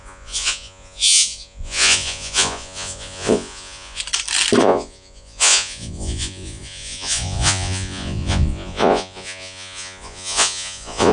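Clear plastic stretch wrap being torn and pulled off a stack of black walnut boards, in irregular crackling, crinkling rips. The wooden boards knock and slide as they are shifted, with a duller rumbling stretch around the middle.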